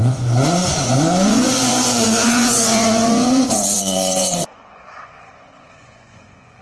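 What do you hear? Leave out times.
Rally car engines revving hard, their pitch climbing and dropping again and again through gear changes and lifts, in several separate passes that cut off abruptly from one to the next.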